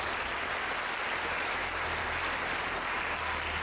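Audience applauding, a steady round of clapping that follows the speaker's thanks.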